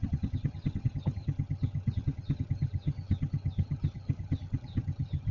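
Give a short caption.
Suzuki Smash 115's single-cylinder four-stroke engine idling with a fast, even beat, run to push oil through a newly fitted oil cooler.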